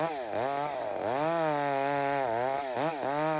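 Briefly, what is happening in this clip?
Modified two-stroke Husqvarna chainsaw ('Hybrid Husky') running at full throttle while cutting through a large log, its pitch repeatedly dipping and recovering as the chain loads up in the wood. The chain is hand-filed.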